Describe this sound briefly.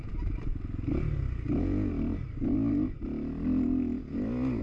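Dirt bike engine revving hard and close-up, its pitch rising and falling over and over as the rider accelerates, shifts and chops the throttle through the course.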